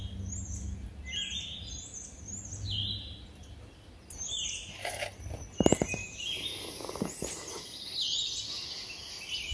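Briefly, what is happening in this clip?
Several songbirds chirping and calling in short, repeated notes in a morning chorus.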